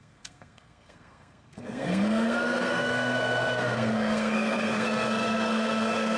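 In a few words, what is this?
leaf blower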